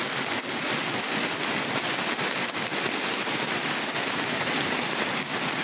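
Muddy flash-flood river rushing past in a steady, turbulent torrent of water noise.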